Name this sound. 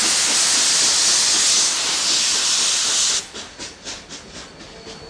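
steam locomotive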